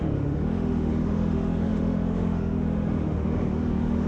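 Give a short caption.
ATV engine running under way.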